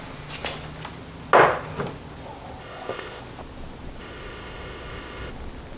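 Hood of a 1989 Honda CRX being lifted and propped open: a single clunk about a second in, with a few faint clicks around it. Otherwise quiet.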